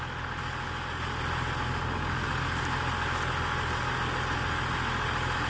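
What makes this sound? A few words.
forwarder engine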